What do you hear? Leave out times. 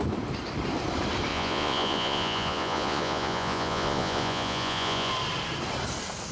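Bombardier Aventra class 701 electric multiple unit passing close at speed.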